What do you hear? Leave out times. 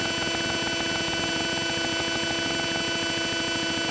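Steady electrical hum and hiss with several faint high steady tones, unchanging throughout: the background noise of the recording equipment with nobody speaking.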